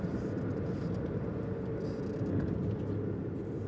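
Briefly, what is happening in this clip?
Steady road and engine rumble of a moving car, heard from inside the cabin, with a few faint ticks.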